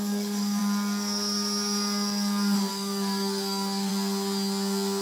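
A Proxxon handheld rotary tool runs at high speed with a steady whine, its bit working the composite fuselage skin of a large RC jet model. The pitch sags slightly about three seconds in, as the bit takes load.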